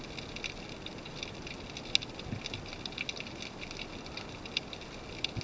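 Underwater ambience over a rocky, weed-covered seabed: a faint, irregular crackle of small clicks and ticks, with one sharper click about one and a half seconds in.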